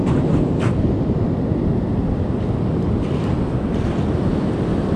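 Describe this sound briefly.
Ocean surf washing onto a sand and pebble beach, mixed with wind buffeting the microphone: a steady low rushing.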